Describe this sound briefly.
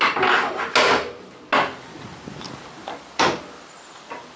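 A string of sharp knocks and clunks, about eight, from the metal fittings of a horse float being handled.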